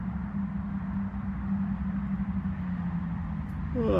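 A steady low mechanical hum at one constant pitch over a low rumble.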